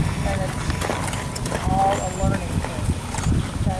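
A horse's hooves striking grass footing as it trots, a few dull irregular thuds, with faint voices in the background.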